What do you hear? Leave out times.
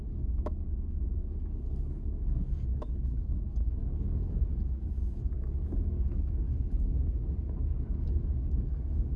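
Car engine and tyres rumbling at low speed over a rough dirt road, heard from inside the cabin, with scattered sharp ticks and knocks throughout.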